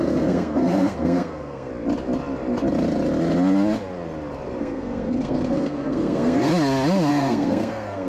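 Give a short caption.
Suzuki RM 125 motocross bike's single-cylinder two-stroke engine ridden at full throttle, revving up and down over and over, its pitch climbing and dropping with throttle and gear changes.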